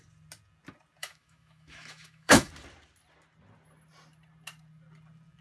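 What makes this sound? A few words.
gunshot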